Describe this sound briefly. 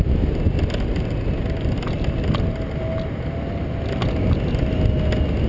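Steady low rush of wind on the microphone and rumble of tyres rolling on asphalt from a camera riding along the road, with scattered small clicks and rattles.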